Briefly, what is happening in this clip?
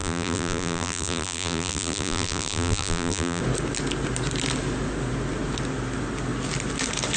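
Clear plastic self-seal gift bag crinkling as a necklace is packed into it, in two bouts of crackling.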